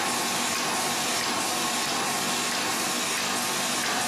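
NJP-series automatic capsule filling machine running: a steady, airy hiss and whir with a faint, steady high whine.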